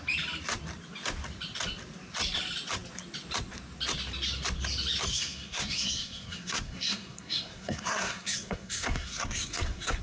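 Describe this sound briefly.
Chef's knife chopping a yellow bell pepper on a wooden cutting board.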